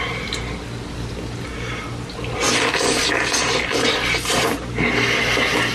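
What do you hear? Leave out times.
Close-miked eating and food handling.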